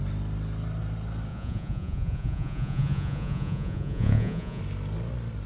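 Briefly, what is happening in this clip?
Motorcycle engines running at low speed, the revs rising and falling several times.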